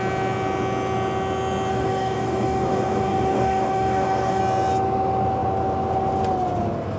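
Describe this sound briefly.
A jointer is switched on and its motor comes up to a steady hum.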